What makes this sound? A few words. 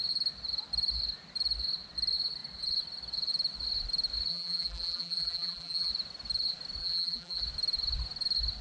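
cricket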